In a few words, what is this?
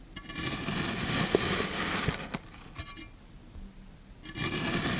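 kinetic sand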